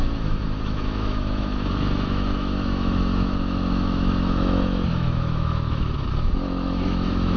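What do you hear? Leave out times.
Husqvarna dirt bike engine heard from the rider's seat, revving up and down repeatedly through the gears over a steady rushing noise.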